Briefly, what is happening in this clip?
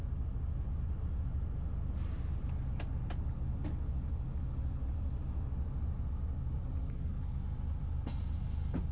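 Steady low engine drone heard during a vehicle ride.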